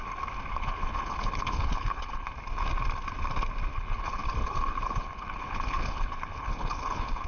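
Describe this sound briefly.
Mountain bike rolling over a gravel and dirt track: tyres crunching and the bike rattling over stones, with scattered knocks and a steady whine under it.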